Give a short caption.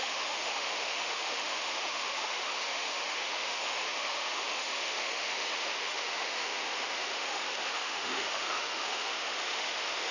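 Steady rush of flowing water, an even hiss with little low end.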